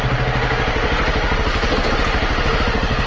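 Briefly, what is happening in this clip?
Dual-sport motorcycle engine running steadily at low speed, its exhaust giving an even, rapid pulsing beat.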